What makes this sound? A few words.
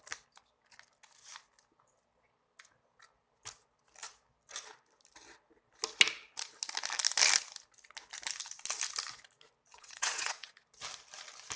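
plastic wrapper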